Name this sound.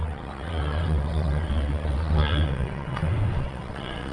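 city ambience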